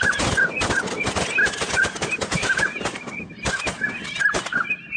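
A flock of waterfowl calling, short honking calls repeated several times a second, overlaid by a dense, irregular run of loud sharp cracks and rustles close to the microphone.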